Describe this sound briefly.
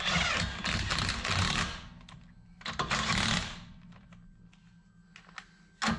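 Scattered light clicks and knocks.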